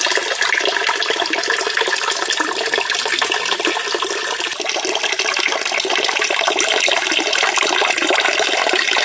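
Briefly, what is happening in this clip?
Steady running water from a small statue fountain, its stream splashing and trickling into a pond.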